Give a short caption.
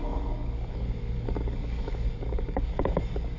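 Motorboat engine running under way while towing, with rushing water and wake noise.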